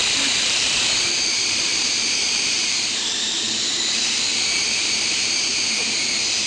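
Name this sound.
RC helicopter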